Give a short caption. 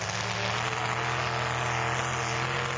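Lifted pickup trucks' engines revving hard under load as they churn through a mud bog, the pitch climbing and falling with the throttle.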